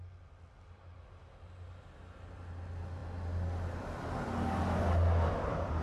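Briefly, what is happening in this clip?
A road vehicle driving past.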